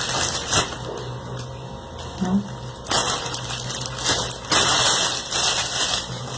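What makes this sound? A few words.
plastic bag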